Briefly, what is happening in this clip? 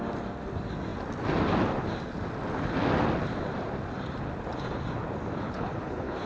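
Wind rushing over the microphone of a camera on a road bike ridden at speed.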